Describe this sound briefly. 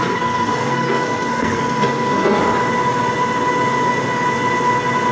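Electric stand mixer running steadily with a constant whine, beating batter in its steel bowl, with a few light clinks of bowls being handled.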